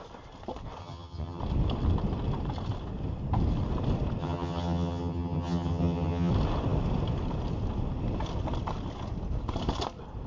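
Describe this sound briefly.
Giant Reign X mountain bike ridden fast down a rocky trail: tyres crunching over dirt and stone with a constant clatter and knock of the bike's parts, under a heavy rumble of wind on the helmet camera's microphone.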